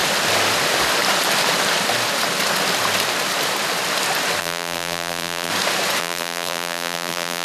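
Wood fire of a fish smokehouse, crackling: a steady hiss dotted with scattered small pops and snaps.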